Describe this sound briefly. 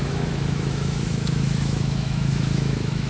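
A motor vehicle's engine running with a steady low hum.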